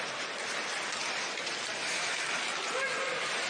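Ice hockey arena ambience: a steady murmur of the crowd with a few sharp clicks from sticks, puck and skates in play on the ice.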